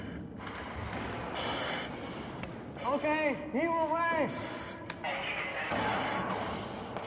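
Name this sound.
siren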